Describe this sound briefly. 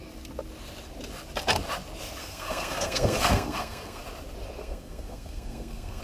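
Steady low rumble of wind and water around a small open skiff, with a faint steady hum underneath. Several sharp knocks and clunks from fishing rods and gear being handled in the boat.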